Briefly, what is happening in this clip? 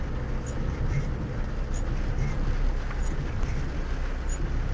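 Inside a car driving on a rain-soaked road: a steady low rumble of engine and road noise, with the hiss of tyres on wet tarmac and light ticking throughout.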